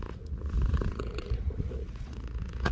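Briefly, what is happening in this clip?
Domestic cat purring steadily while its head is stroked, close to the microphone.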